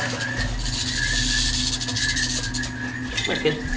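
Rattlesnake shaking its tail rattle, a continuous dry buzz that starts about half a second in: the snake's defensive warning.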